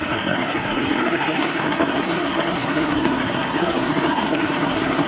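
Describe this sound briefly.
1988 Evinrude 150 XP CrossFlow V6 two-stroke outboard idling steadily and pretty smoothly, warmed up, with timing and throttle set slightly up, even though two of its cylinders have low compression.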